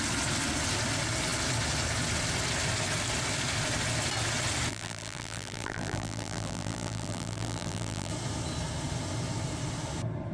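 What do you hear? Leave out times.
Meat and onions sizzling in a frying pan, a steady frying hiss.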